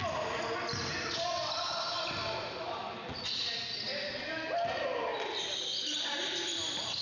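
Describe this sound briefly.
Basketball game sounds in a gym hall: the ball bouncing on the hardwood floor and players' voices calling out on court.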